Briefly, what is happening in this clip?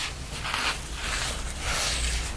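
Sheets of paper sliding and rustling under gloved hands, in a string of separate swishes and rubs as each top sheet is pushed aside to show the one beneath.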